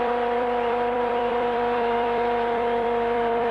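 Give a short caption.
Argentine TV commentator's long drawn-out goal cry, one vowel held on a nearly steady pitch that sags slightly, over the noise of a cheering stadium crowd.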